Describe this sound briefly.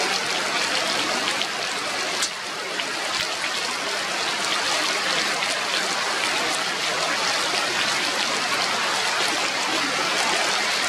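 Steady rain falling on forest foliage: a constant hiss, with single drops now and then standing out.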